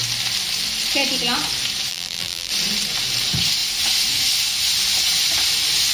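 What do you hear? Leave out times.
Diced potatoes sizzling in hot oil in a nonstick frying pan, a steady hiss.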